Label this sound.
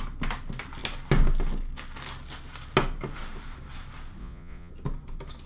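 card pack wrapper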